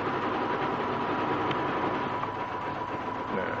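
Steady background hum and hiss with a faint, constant high tone running through it; no stitching rhythm or clicks stand out.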